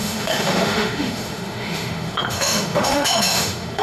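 Stainless steel teaware clinking and knocking as it is handled, with a hinged jug lid and a teapot on a stone counter. There is a sharp click about half a second in, then a run of ringing metallic clinks in the last two seconds.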